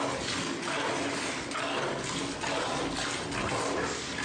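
Milk squirting in quick hissing jets into a steel bowl as a cow is hand-milked, about two squirts a second.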